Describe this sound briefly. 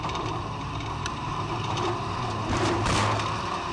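Stripped-out banger race car's engine running and revving, heard from inside the bare cabin, with sharp bangs and knocks of car body metal several times.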